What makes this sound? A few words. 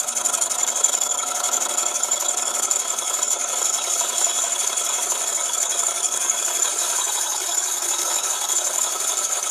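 drill press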